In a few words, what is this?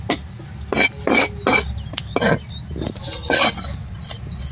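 knife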